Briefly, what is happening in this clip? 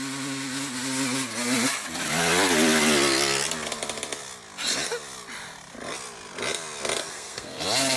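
Dirt bike engine revving up and down in quick bursts as it is ridden, with the pitch rising and falling over and over.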